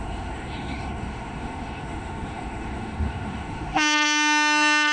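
Horn of an approaching Indian Railways WAG7 electric locomotive, one long steady blast that starts suddenly about three and a half seconds in. Before it, only faint open-air background with a few bird chirps.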